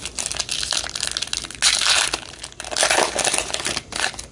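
Plastic wrapper of a Panini Score football card pack crinkling and tearing as it is ripped open by hand, in irregular bursts, loudest about two and three seconds in.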